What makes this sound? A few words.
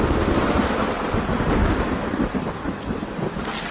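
thunderstorm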